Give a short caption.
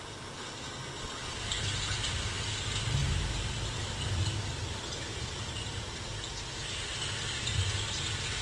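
Steady rushing of running water with a deep low rumble, played over loudspeakers in a room.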